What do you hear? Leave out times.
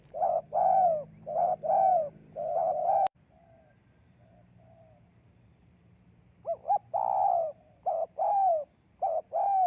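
Spotted doves cooing.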